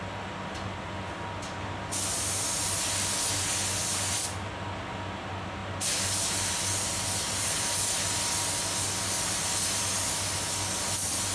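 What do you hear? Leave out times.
Gravity-feed paint spray gun hissing as paint is sprayed onto a car bumper.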